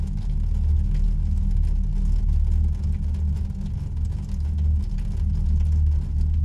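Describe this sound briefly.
A loud, steady low rumble with a faint hiss above it.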